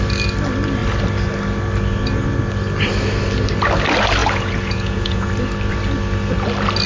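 Water splashing briefly about three and a half seconds in as a hooked Siamese carp is brought in at the bank, over a steady low hum.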